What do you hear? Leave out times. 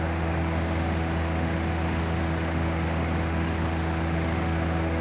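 Touring aircraft's piston engine and propeller running steadily in cruise, heard from inside the cabin as an even, unchanging hum with a strong low tone.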